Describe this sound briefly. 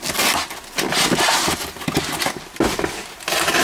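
Small cardboard parcel being cut open with a box cutter and pulled open by hand: irregular scraping, tearing and crinkling of cardboard and packing tape, with sharp clicks as the box is handled.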